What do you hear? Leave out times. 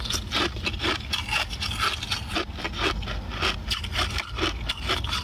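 Crushed ice being crunched and chewed in the mouth, a rapid, unbroken run of crisp cracks and crunches.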